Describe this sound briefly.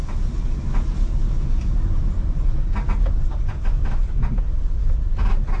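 Ford car driving, heard from inside the cabin: a steady low engine and road rumble with frequent small rattles and clicks.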